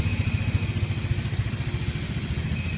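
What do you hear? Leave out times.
Heavy truck diesel engine idling: a steady low rumble with a fast, even beat.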